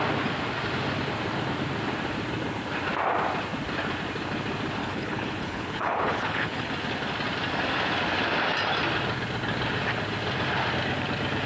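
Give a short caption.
Engines of 4x4 trail vehicles, a Jeep and an early Ford Bronco, running at low speed as they crawl up a rocky trail, with several brief louder bursts.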